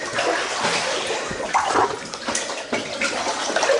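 Feet wading through shallow water, the water sloshing and splashing with each step, with a few sharper splashes about one and a half seconds in.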